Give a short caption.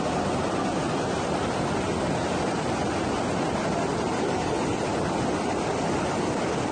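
River rapids rushing steadily, white water churning over and around rocks.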